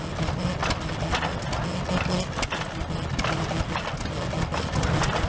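Vintage hopper-cooled stationary engine running steadily, with sharp clicks or knocks at uneven intervals over the low running sound.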